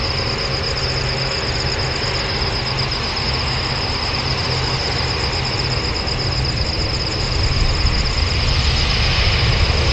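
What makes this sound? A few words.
jet engine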